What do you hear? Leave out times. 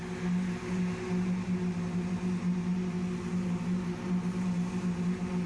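Slipform concrete paver running close by while paving: a loud, steady machine drone with a strong low hum.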